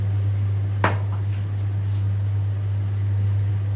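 A jar set down on a kitchen counter with one sharp knock about a second in, followed by a few faint clinks, over a steady low hum.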